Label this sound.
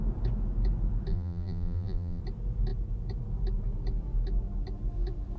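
turn signal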